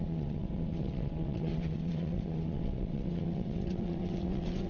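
Subaru rally car's engine heard from inside the cabin, holding steady high revs as the car runs at speed down a straight gravel road, with steady road and gravel noise beneath it.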